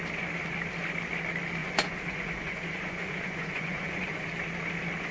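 Steady low machine hum with one sharp click about two seconds in.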